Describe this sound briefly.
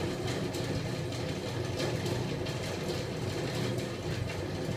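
Homemade magnet-engine rig running: a small 12 V electric motor turns its crankshafts and spring-loaded linkage. The sound is a steady mechanical whir with rapid fine ticking that goes on without a break.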